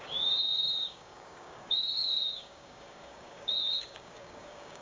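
A handler's dog whistle blown three times to direct a pointer running in the field: two long, high, steady blasts and a shorter third one.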